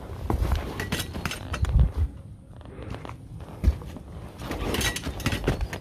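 Footsteps on a forest dirt trail, crunching through dry leaf litter with rustling, coming in two busier stretches with a lull in between.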